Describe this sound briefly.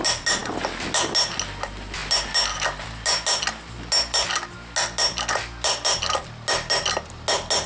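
Hammer striking a steel drift punch set through the hub of a Honda VF1000F front wheel, driving out a tight, stuck wheel bearing.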